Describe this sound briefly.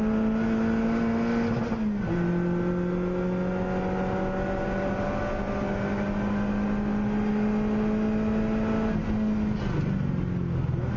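Lotus Elise Cup R race car's engine under full racing load, heard from inside the cockpit.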